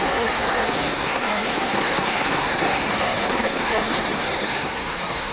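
Steady rushing hiss of an aquarium's filter and water circulation, with a thin high steady whine over it.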